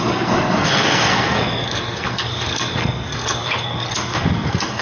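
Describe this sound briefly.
Repeated hammer blows during suspension work: scattered single strikes.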